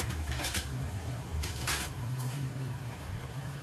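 Steady low hum of kitchen machinery, with two short clattering or splashing sounds, about half a second and about two seconds in, as fish are handled in a steel sink and on a metal tray.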